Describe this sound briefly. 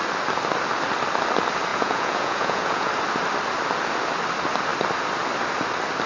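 Heavy rain falling steadily on a military poncho strung as a tarp overhead and on the woods around it, an even, unbroken downpour.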